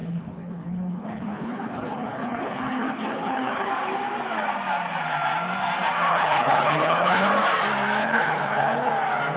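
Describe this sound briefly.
Drift cars sliding through a corner in tandem: their engines rev up and down repeatedly on and off the throttle while the tyres squeal and skid.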